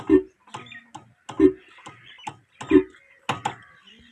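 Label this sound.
stationary engine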